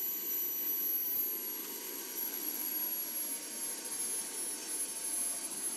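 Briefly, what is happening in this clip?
Small model gas turbine running steadily.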